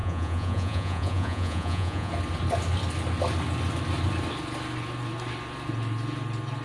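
Low steady hum that shifts to a slightly higher pitch about four and a half seconds in, with a couple of faint short scratches as a blade cuts copper traces on an LED TV's T-con board.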